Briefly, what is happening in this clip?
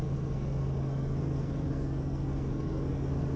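Helicopter running steadily, its engine and rotors giving a loud, even hum with a strong low drone.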